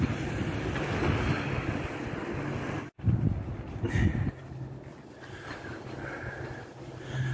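Inline skate wheels rolling on wet asphalt, a steady noisy hiss with wind buffeting the microphone. After an abrupt cut about three seconds in, gusts of wind rumble on the microphone, then it settles to quieter wind with a faint steady low hum.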